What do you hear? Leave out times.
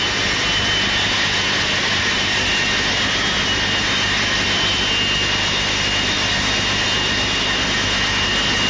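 Jet airliner's engines running as it taxis: a steady rushing hiss with a high, even whine.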